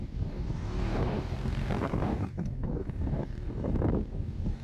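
Strong wind buffeting the microphone: a loud, irregular low rumble that surges and dips.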